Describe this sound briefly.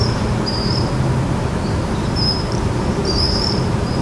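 Common swifts screaming.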